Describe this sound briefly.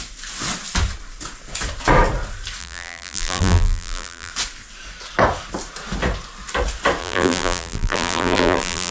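Heavy woven sacks being lifted, dragged and set down on a rubble-strewn concrete floor.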